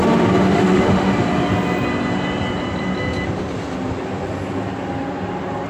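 NS 1700-class electric locomotive and DD-AR double-deck carriages running past and away, their rumble on the rails fading steadily. A few faint high steady tones sound for a couple of seconds near the middle.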